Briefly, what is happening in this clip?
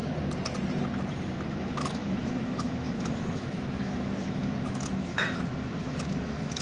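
Puppy chewing a barquillo rolled wafer cookie: scattered small crunches and clicks.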